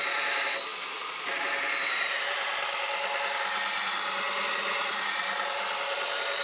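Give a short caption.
Electric motor of a homemade power knife sharpener starting up at once and running with a steady high whine, while a knife blade is ground against its abrasive in slow, repeated passes.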